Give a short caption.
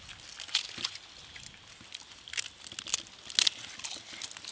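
Eating by hand off banana leaves: soft rustling of the leaves and rice, with scattered sharp crunches and clicks.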